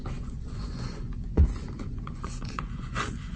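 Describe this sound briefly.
Leather lace being worked through the web of a leather Rawlings baseball glove: soft scraping and rustling of lace against leather as the glove is handled.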